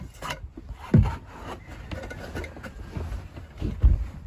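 Rubbing and rustling of a canvas boat top as a telescoping support pole is worked up into its pocket, with two dull thumps, about a second in and a louder one near the end.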